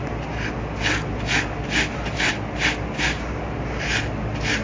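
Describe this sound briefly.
Toy tracked digger pushed by hand through kinetic sand.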